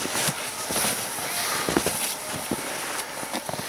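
Footsteps in snow with scattered light knocks, from a person working at a wooden beehive and stepping away through the snow.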